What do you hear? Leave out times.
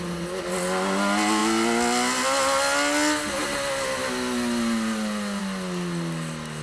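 Radical SR3 XX 1500 race car's engine at full racing effort, heard from the cockpit. The pitch climbs and falls several times through the lap, rising under acceleration, dropping sharply at gear changes, and sinking as the car brakes for corners.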